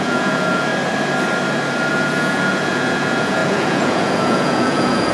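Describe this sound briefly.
London Underground Northern line 1995 Stock tube train pulling out of the platform, its traction motors whining and rising in pitch as it accelerates over the running noise of wheels on rails.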